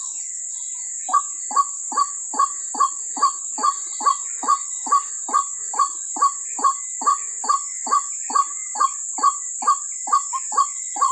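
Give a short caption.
White-breasted waterhen (ruak-ruak) calls.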